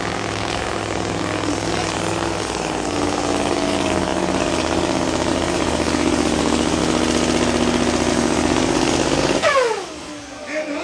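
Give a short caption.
Mack cab-over pulling truck's diesel engine running flat out under load as it drags the weight-transfer sled, a dense steady engine note.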